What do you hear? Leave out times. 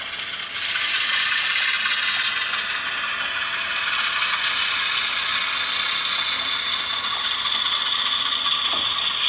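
HO-scale Alco C425 model diesel moving slowly, its newly installed TCS WOW Sound decoder playing diesel engine sound through the model's small speaker, mixed with the whir and clicking of its motor, gears and wheels on the track.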